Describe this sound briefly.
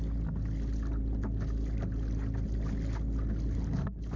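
Water rushing and splashing along the hull of a Hobie Outback kayak under way, with heavy wind rumble on the microphone.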